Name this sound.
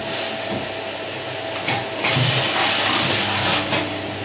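vacuum cleaner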